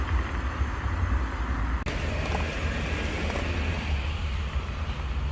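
Outdoor street ambience: a steady low rumble with a light hiss over it. It breaks off abruptly for a moment about two seconds in, then resumes.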